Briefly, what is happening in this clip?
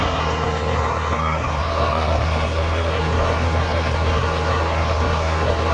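Escort 355 tractor's 50-horsepower diesel engine running steadily under load as it pulls a plough through dry soil.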